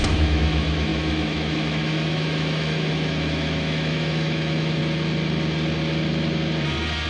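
Death/doom metal: heavily distorted guitars and bass holding a dense, sustained low drone, with one sharp hit just after the start. The low notes shift near the end.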